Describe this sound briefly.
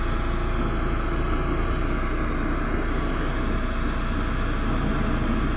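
Lampworking bench torch burning steadily, its flame giving a constant even rush as it heats a glass gather.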